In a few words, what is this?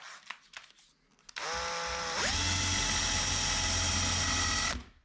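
power drill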